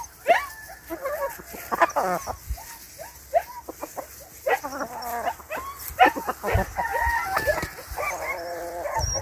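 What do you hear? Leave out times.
Free-range chickens clucking and calling as they forage: many short, irregular calls.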